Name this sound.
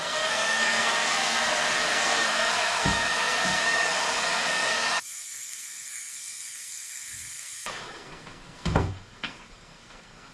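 blow dryer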